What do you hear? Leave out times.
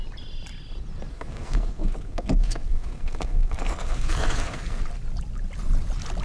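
Water lapping and splashing against the hull of an Old Town Topwater PDL fishing kayak, over a steady low rumble, with a few light knocks on the boat.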